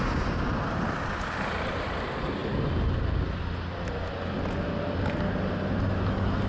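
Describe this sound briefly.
Road traffic on a city street: cars driving past close by.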